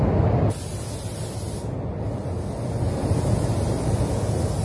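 Compressed air hissing from a gravity-feed paint spray gun, starting about half a second in with a short break about a second later before it resumes. A steady low rumble runs underneath.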